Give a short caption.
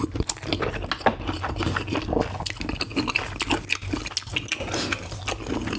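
A person eating close to the microphone.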